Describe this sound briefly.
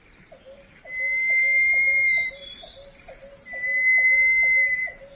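Crested partridge (roul-roul) calling.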